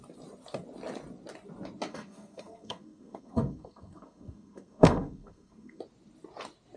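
Large Tibetan-Buddhist prayer wheel being turned by hand in its wooden frame, giving irregular wooden knocks and clicks, with one loud thud about four and a half seconds in.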